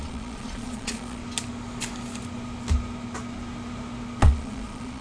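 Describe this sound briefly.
Scattered light clicks and taps at an uneven pace.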